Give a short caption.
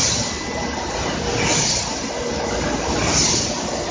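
Industrial continuous fryer running: a steady mechanical rumble from its mesh-belt conveyor and exhaust fans.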